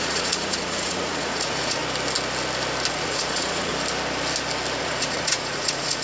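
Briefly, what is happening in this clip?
Overhead stick welding with 7018 rod.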